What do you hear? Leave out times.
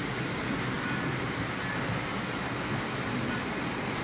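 Lionel model trains running around the layout's track: a steady, even rolling rumble that keeps on without a break.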